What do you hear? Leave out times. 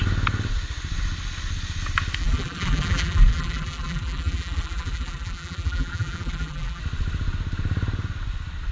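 Motorcycle engine running at low speed over a rough, rocky mountain track. It swells louder a few times, with a few sharp clicks and knocks from the bike and the stones.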